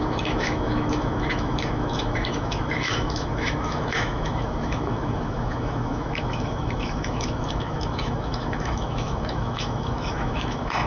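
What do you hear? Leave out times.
Toy poodle gnawing a dog chew stick: faint, scattered clicks and crunches of teeth working the chew.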